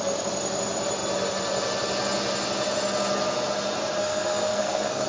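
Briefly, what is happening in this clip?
Automatic washing machine running its drain cycle.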